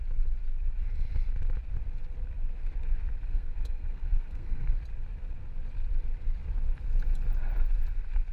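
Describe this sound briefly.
Wind rumbling on the microphone of a handlebar-mounted action camera during a fast mountain-bike descent, with the tyres rolling on a dirt trail and the bike rattling and knocking over bumps throughout.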